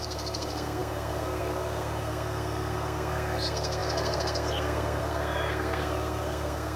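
Distant drone of a light towplane's engine overhead, swelling slightly toward the middle and then easing. A bird sings a quick high trill twice, once near the start and again about halfway through.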